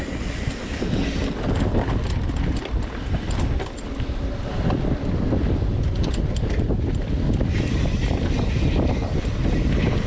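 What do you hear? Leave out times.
Wind buffeting the microphone over the rumble and clattering rattle of a mountain bike ridden fast on a rough trail, with many small clicks and knocks from the bike.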